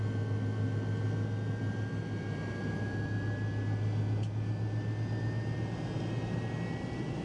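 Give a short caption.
Inside the cabin of a McDonnell Douglas MD-88, next to its rear-mounted Pratt & Whitney JT8D turbofan: a steady engine hum and whine at idle.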